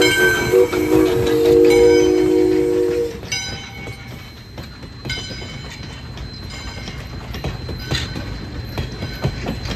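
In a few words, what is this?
steam locomotive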